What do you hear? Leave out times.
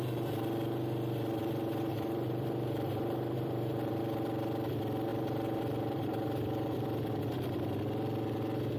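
A vehicle engine running at a steady speed.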